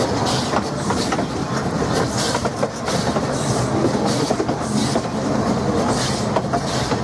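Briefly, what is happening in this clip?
Baldwin 4-6-2 steam locomotive working along the line: a steady run of regular exhaust beats, with sharp clicks and clanks from the wheels on the rails.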